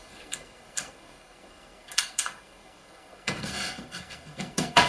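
Metal top cover of a Marantz PM350 amplifier being handled and lowered onto the chassis: a few faint clicks, then, about three and a half seconds in, scraping and rustling with sharp clicks of sheet metal seating.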